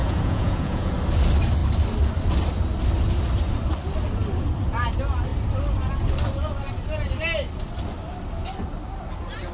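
Hino AK8 bus's diesel engine making a steady deep drone, heard from inside the cabin as the bus rolls slowly into a bus terminal, with light rattles from the cabin. The drone eases off somewhat near the end. Two short voices call out in the second half.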